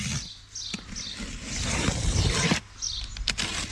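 Cardboard box being opened: a scraping sound for about two seconds, starting about a second in, with a few short clicks.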